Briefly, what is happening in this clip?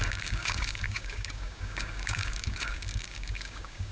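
Footsteps and the swish of waterproof waders over wet rocks.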